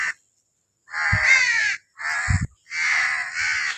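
Crows cawing repeatedly, a run of harsh calls each about half a second long, with a couple of low bumps on the microphone between them.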